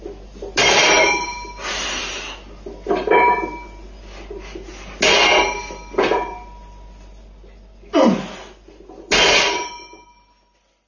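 Iron weight plates on a loaded trap bar clanging as the bar is lifted and set down: five metallic clangs, each with a short ringing tail.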